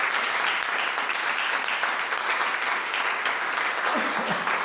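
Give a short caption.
Audience applauding.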